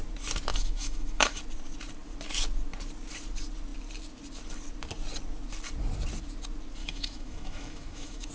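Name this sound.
card pack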